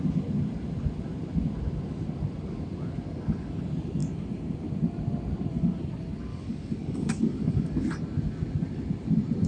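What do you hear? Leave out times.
Steady low rumble of an airliner cabin in cruise: engine and airflow noise.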